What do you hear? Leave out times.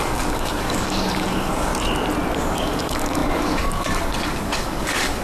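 Knife working through a salt-baked whole salmon: a few sharp clicks and taps of the blade against the tray and plate, with soft scraping, over a steady outdoor background.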